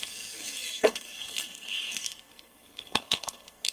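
Belial 3 Beyblade Burst top spinning on a foam mat, a steady whirring hiss that dies away a little over two seconds in. Near the end come several sharp plastic clicks as the top is picked up and its burst stopper is pressed shut.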